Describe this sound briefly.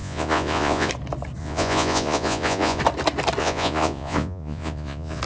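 A kale Caesar salad being shaken hard in its closed takeout bowl to toss it: fast rattling and shuffling of leaves and chicken against the container.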